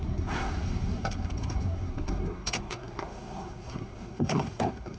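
Low rumble of a car interior that falls away about two and a half seconds in, followed by a few sharp clicks and two louder knocks a couple of seconds later.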